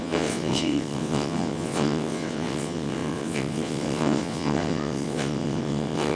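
Interior of a Metrolink light-rail tram running: a steady rumble with scattered knocks and rattles from the rails.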